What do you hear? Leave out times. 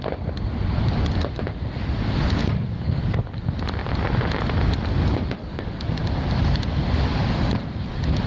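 Aerial firework shells bursting in a rapid, irregular series of sharp bangs and crackles, over a steady low rumble.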